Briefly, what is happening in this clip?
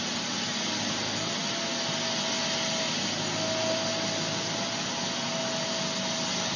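Wheeled walking excavator's engine running steadily while the machine works.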